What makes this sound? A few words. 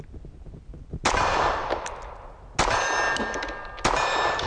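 pistol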